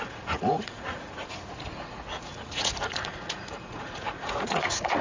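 A tethered dog panting and jumping up against a wooden deck, with sharp clicks and scrapes from its claws and tether clip, and a short, louder vocal sound near the end.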